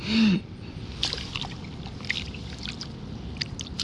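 A short voiced shout just after the start, falling in pitch, then a steady rushing outdoor background, water-like, with scattered small ticks and taps.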